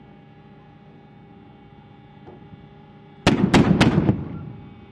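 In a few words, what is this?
gunfire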